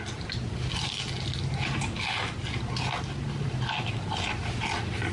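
Close-miked biting and chewing of KFC fried chicken: short wet mouth noises come about every half second to a second, over a low steady hum.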